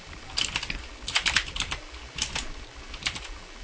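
Typing on a computer keyboard, in about five short runs of a few keystrokes each with pauses between, over a steady low hum.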